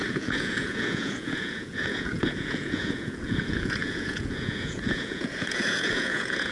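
Inline skate wheels rumbling on the rink surface with wind buffeting the microphone, and a few sharp clicks of hockey sticks and ball or puck.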